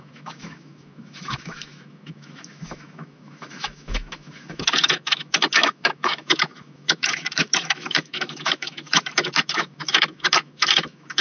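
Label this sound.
metal parts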